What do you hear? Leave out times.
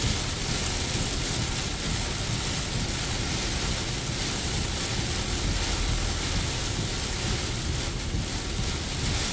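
Heavy rain falling on a car's windshield and roof, heard from inside the moving car, with steady road and tyre noise underneath.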